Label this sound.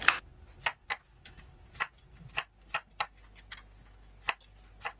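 knife chopping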